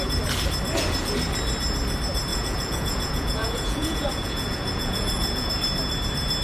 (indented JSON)
{
  "title": "Piazza Stazione, Parabiago, Stazione",
  "date": "2007-09-15 15:57:00",
  "description": "stazione (settembre 2007)",
  "latitude": "45.55",
  "longitude": "8.95",
  "altitude": "182",
  "timezone": "Europe/Rome"
}